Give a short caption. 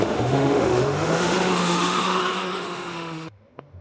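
Rally UTV engine at high revs as the car slides through a loose dirt corner, its pitch climbing and holding over the hiss of spraying dirt and gravel.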